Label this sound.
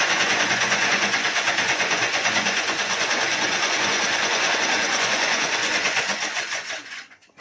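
engine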